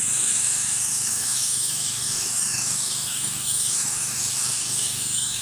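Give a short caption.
Pressure-washer wand jet blasting grime off a concrete driveway: a steady hiss of spray, with the machine's steady low hum underneath.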